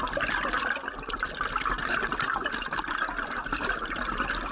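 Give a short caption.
Scuba diver breathing through a regulator underwater: a long hissing inhale and a crackling bubbling exhale.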